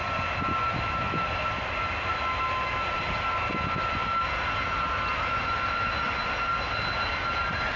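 Jet2 airliner's jet engines on a ground engine test run, running at a steady power: a continuous roar with high steady whining tones. A second whine rises in pitch near the end.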